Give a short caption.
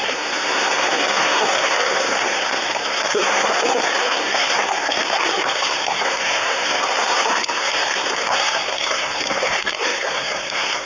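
Shallow seawater splashing and sloshing as a person wades through it and a small dog swims, with small waves lapping.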